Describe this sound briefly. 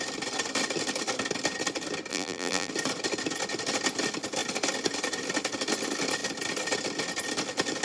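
Toy Tide washing machine running, its small motor turning the water-filled drum: a steady, dense, rapid rattling buzz with a thin high whine through it.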